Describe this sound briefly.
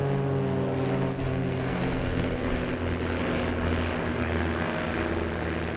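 A formation of three aerobatic biplanes (a Pitts S-1 Special, an Ultimate 10-300 and a Christen Eagle II) flying overhead, their piston engines and propellers droning together.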